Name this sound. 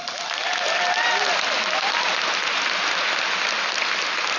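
audience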